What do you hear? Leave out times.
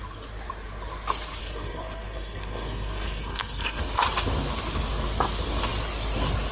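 A steady high-pitched insect drone, with the rustle of leaves and scattered sharp snaps of jungle undergrowth being cut and broken with a machete and underfoot.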